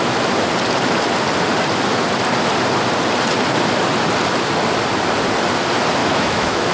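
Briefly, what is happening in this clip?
River running with a steady, even rush of water.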